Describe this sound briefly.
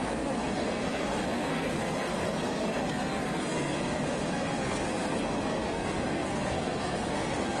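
Loaded manifest freight cars (tank cars, covered hoppers and boxcars) rolling past at track speed: a steady rumble with the clatter of steel wheels over the rails.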